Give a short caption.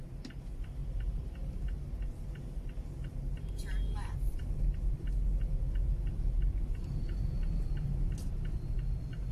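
Inside a Mazda3's cabin in slow traffic.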